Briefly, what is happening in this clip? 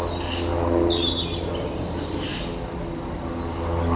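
Birds chirping in short, scattered calls over a steady low hum.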